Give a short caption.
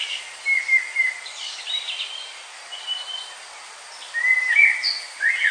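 Small birds chirping and chattering: many short, quick calls overlapping throughout, over a steady high hiss.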